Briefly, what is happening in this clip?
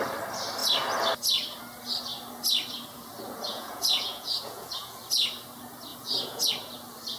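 A young sparrow chirping.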